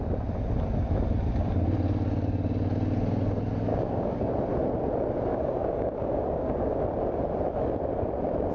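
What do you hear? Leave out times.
Yamaha Ténéré 700 motorcycle's parallel-twin engine running at road speed on gravel, under heavy wind rush on the camera microphone.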